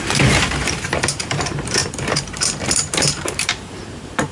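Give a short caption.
Irregular small clicks and taps of a Phillips screwdriver working screws out of a Dell Inspiron N5110 laptop's plastic bottom case, with small screws being set down on the table.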